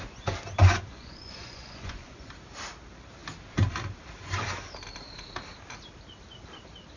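A saluki puppy moving about on a bed: soft knocks and rustles from its paws on the duvet and the wooden bed rail, loudest about half a second in. Faint, high, thin chirps and whistles come and go between them, with a short row of quick chirps late on.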